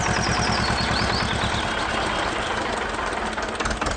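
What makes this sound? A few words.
small engine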